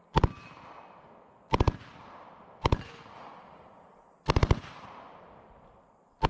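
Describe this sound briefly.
Thompson 1928 submachine gun in .45 ACP firing on a range.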